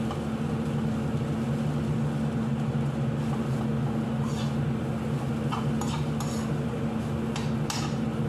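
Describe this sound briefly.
A metal spoon scraping and clinking against non-stick frying pans as a vegetable filling is stirred, and the pans are moved about on the gas stove's grates, giving scattered clinks and knocks. Under it runs a steady low hum.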